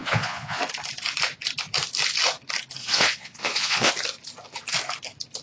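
A trading-card pack wrapper crinkling and being torn open by hand, a dense crackle that runs on for several seconds, with two sharp snaps about a third and two thirds of the way through.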